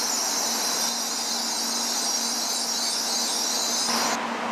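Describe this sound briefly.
Shinkansen bullet train passing through the station at high speed: a loud, continuous rush of air and wheel-on-rail noise.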